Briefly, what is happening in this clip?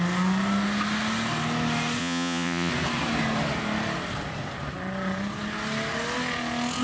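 Audi quattro coupé engine revving hard through the gears, its pitch climbing and dropping back again and again as the car accelerates, shifts and brakes around a tight course.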